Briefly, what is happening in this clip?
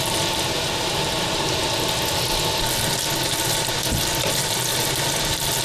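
Wooden spoon stirring and mashing soft cauliflower mash in a bowl to work the seasoning through, with a few sharp knocks of the spoon against the bowl, over a steady hiss.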